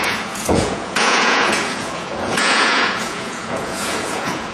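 Hand caulking gun squeezed to lay a bead of sealant along a panel joint: two sharp clicks of the trigger about a second and a half apart, with a softer thump before them, over a steady hiss of room noise.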